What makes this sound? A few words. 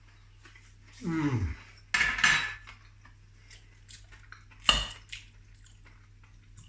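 fork on plate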